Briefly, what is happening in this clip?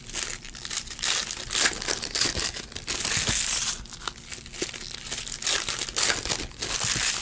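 Foil trading-card pack wrappers being torn open and crumpled by hand, in irregular bursts of crinkling.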